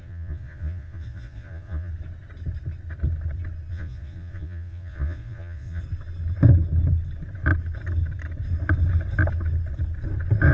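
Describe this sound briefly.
Wind buffeting the microphone in uneven gusts, over water lapping and slapping against a plastic kayak hull on open sea.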